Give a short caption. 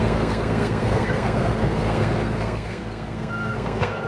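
Diesel engines of heavy construction machinery running steadily.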